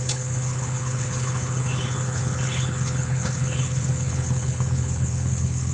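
Steady high-pitched chirring of insects over a low steady hum, with three faint short chirps about two to four seconds in.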